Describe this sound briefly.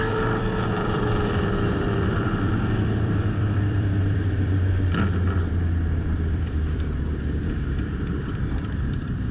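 Suzuki SV650 motorcycle engine revving up as the bike accelerates.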